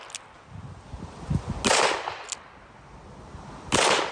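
Single-action revolver firing two sharp shots about two seconds apart, each followed about half a second later by a fainter echo.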